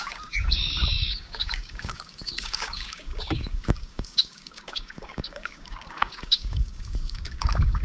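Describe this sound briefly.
Canoe paddles dipping and pulling through lake water, with small knocks and splashes.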